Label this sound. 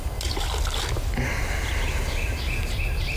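fish splash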